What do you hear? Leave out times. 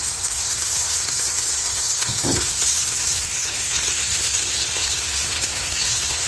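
Asparagus and tandoori salmon sizzling in oil in a frying pan, a loud steady hiss.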